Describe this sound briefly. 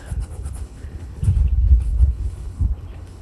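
Sailor Fude de Mannen fountain pen nib scratching and rubbing on sketchbook paper as dark ink areas are filled in, with intermittent low rumbles.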